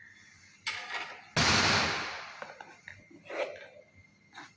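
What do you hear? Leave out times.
Handling of a reagent bottle and glass test tube on a lab bench: a click, a rustle.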